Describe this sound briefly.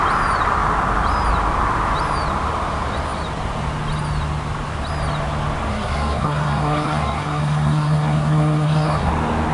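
Road traffic noise swelling and fading as vehicles pass, over a steady low hum.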